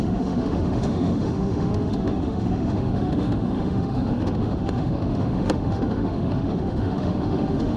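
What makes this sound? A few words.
wind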